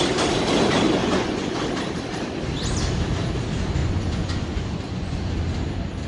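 New York City subway L train pulling out, its wheels clattering over rail joints and fading as it moves away, with a brief high wheel squeal about two and a half seconds in.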